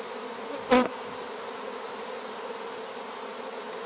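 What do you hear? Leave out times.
Steady hum of many honeybees at the entrance of a hive holding a newly hived swarm.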